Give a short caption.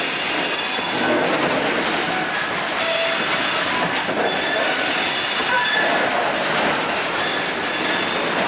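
A long freight train of broad-gauge covered box wagons rolling past: steady loud wheel-on-rail noise with clattering over the rail joints and brief high-pitched wheel squeals.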